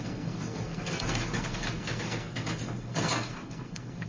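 Westinghouse traction elevator's two-speed cab doors sliding closed and the car setting off: a steady low hum with a few clicks and a louder clunk about three seconds in.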